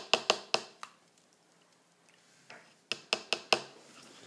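Sharp taps of a paintbrush knocked against its water cup as it is cleaned: about five quick taps, a pause of about two seconds, then four more.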